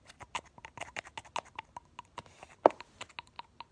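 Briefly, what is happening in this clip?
Essie nail polish bottle handled close up: the brush cap pumped in and out of the neck and the cap tapped and clicked, giving a string of small clicks and taps that grows busier late on, with one sharp click.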